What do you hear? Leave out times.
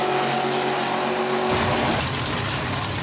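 Two drag-racing cars launching off the line and accelerating hard down the strip, the engine note climbing in pitch as they pull away.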